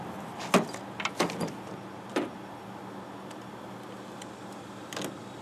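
Several short clacks and knocks of tools and parts being handled, with brief whirs of a cordless drill-driver, the loudest clack about half a second in.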